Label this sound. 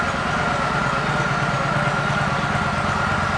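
motorcycle engine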